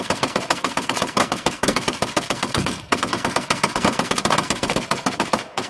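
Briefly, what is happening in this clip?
Hand-cranked Civil War–era Gatling gun firing a long, continuous burst.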